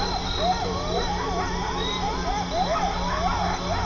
Soundscapes > Nature
pack of coyotes freak out as a plane flies overhead
A pack of coyotes bark and howl as a low-flying plane cruises by overhead. Recorded with a Zoom H5, cleaned up a little in FL Studio.
coyotes, barking, howling, soundscape, drone, plane, pack, nature, field-recording